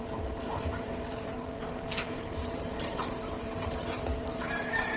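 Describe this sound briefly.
Wet mouth sounds of eating soft braised pork hock: scattered smacks and clicks of chewing.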